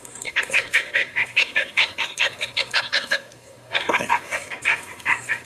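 Small dogs yipping: a quick run of short, high yips at about five a second, a brief pause, then a second run.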